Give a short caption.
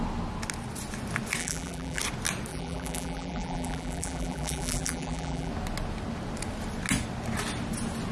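Light clicks of brass tweezers and the crinkle of a foil parts packet being opened and handled.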